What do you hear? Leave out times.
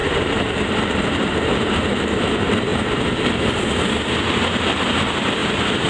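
SNCB class 13 electric locomotive approaching and passing with a freight train of steel-coil wagons.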